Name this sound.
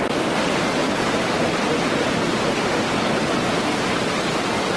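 rain and storm drain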